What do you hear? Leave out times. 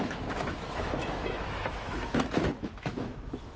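Scrap metal being unloaded: pieces clank and bang against each other in an irregular series of knocks, over a steady low rumble.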